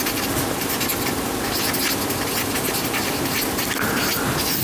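Felt-tip marker writing on flip-chart paper: faint, light scratchy strokes, with one short sharp tick about four seconds in.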